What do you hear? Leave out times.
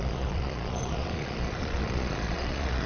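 City street traffic.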